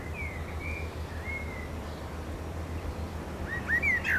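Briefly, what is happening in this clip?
Small birds chirping and twittering in two bouts.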